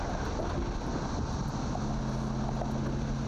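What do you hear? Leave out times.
Stock small-block V8 of a box Chevy Caprice cruising, heard from inside the cabin over a steady rush of road noise.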